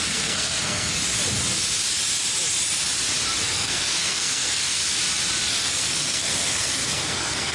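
C62 steam locomotive venting steam in a loud, steady hiss, surging twice. The steam is blowing from the open cylinder drain cocks as the engine starts to move.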